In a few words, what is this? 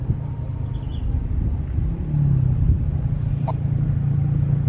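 road traffic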